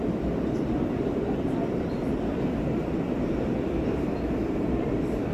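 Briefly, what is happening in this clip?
R143 subway car running at speed through a tunnel: a steady, loud rumble of steel wheels on the rails, with no change in pace.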